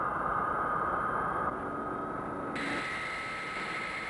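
Jet engines of the Boeing 367-80 (Dash 80), Pratt & Whitney JT3 turbojets, running on the ground: a steady rush with a high whine. The whine steps up to a higher pitch abruptly near three seconds in.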